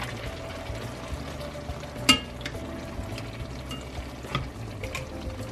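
Metal potato masher pressing and squelching whole peeled tomatoes in a hot enamel-coated cast-iron braiser, over a steady sizzle from the pan. A few sharp clinks of the masher against the pan, the loudest about two and a half seconds in.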